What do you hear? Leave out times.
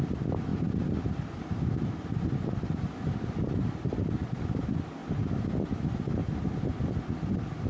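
Air from a running fan buffeting the microphone: a continuous low, uneven rumble.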